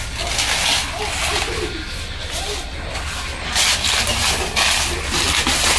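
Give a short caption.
Dry cane stalks rustling and crackling as they are handled.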